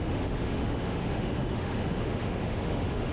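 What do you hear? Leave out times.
Wind rushing over the microphone with steady engine and road noise from a Triumph Tiger 1200's three-cylinder engine cruising at constant highway speed.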